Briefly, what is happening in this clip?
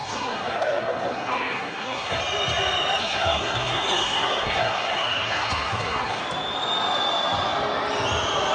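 Indoor basketball game in a large echoing hall.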